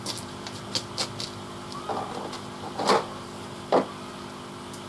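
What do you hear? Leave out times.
Scattered light clicks and knocks of things being handled, about eight in all.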